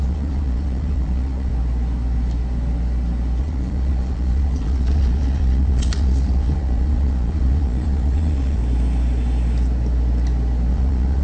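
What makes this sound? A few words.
hum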